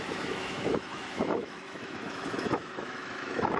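Steady roar of an aircraft engine running on the apron, with wind buffeting the microphone in several short gusts.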